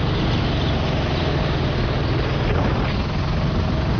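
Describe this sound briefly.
Sodi RT8 rental kart's 390cc single-cylinder four-stroke engine running hard through a lap, heard from onboard, its pitch rising and falling as the driver accelerates out of and slows into the corners, with wind rush on the microphone.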